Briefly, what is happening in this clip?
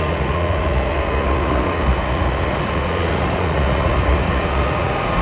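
Steady low rumble of distant jet aircraft engines at an airport.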